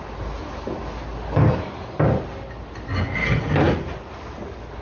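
Hard knocks of metal scooter clutch and pulley parts being handled and set down on a wooden workbench: two clunks close together, a short scrape, then a third loud clunk.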